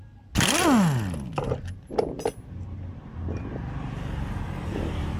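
Impact wrench firing a short burst on the 24 mm nut of a scooter's CVT clutch and driven pulley, its pitch falling as it spins down once the nut breaks loose. Metal clinks follow as the loosened nut and socket are handled, then a steady hiss.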